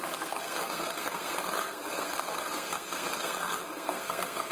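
An engine running with a steady, rough buzz.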